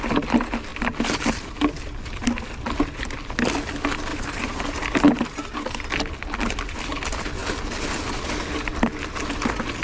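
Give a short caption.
Mountain bike ridden over rough, rocky ground: a steady rattle and crunch from the tyres, frame and chain.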